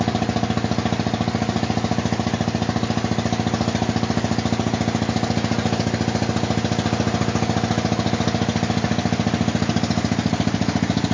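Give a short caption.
Wooden ferry boat's engine running steadily under way, a loud, fast, even pulsing with a deep hum.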